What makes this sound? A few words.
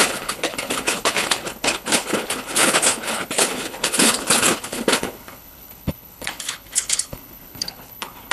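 screws and nuts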